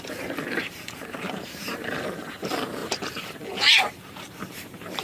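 A pet animal gives one short, loud, rising cry about three and a half seconds in, among faint shuffling and small knocks.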